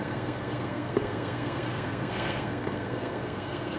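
Whiteboard marker writing on a whiteboard: a few faint, short scratching strokes as the tip is drawn across the board, the clearest a little after two seconds in.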